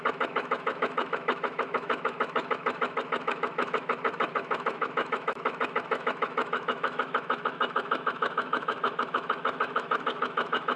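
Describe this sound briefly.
Single-cylinder diesel walking-tractor engine running steadily while it drives a water pump, with a fast, even exhaust beat.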